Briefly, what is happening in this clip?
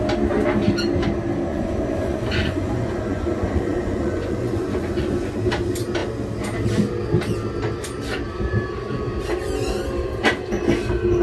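Running sound of a Nankai 8300 series and 12000 series electric train, heard at the gangway between the coupled cars: a steady low rumble with scattered clicks from the rail joints.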